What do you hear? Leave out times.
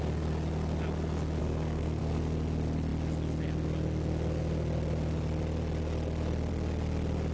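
Light aircraft's engine and propeller at takeoff power, heard from inside the cockpit: a loud, steady drone through the takeoff roll and lift-off.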